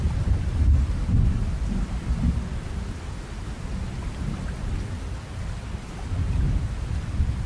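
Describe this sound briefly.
Heavy rain pouring steadily.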